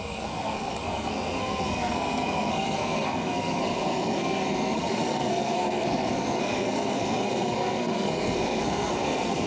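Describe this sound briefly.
Berlin S-Bahn class 481 electric train pulling into the station and running past close by.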